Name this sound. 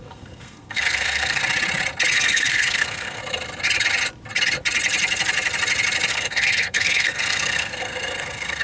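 wood scraping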